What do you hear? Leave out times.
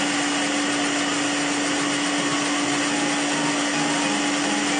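A small electric food processor motor running steadily at speed while blending garlic cloves and ginger. It gives one steady whining tone over a dense whirring rush.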